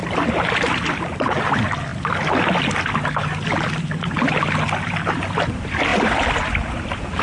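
A kayak paddle stroking through calm river water: irregular splashing and dripping as the blades dip and lift.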